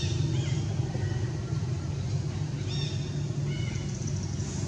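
A steady low drone like a running engine, with a few short high chirps over it near the start and again about three to four seconds in.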